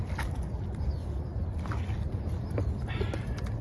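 Scattered light knocks and scuffs as a large fish is lifted by hand out of the water onto the bank, over a steady low rumble.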